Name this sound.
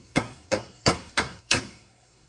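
hammering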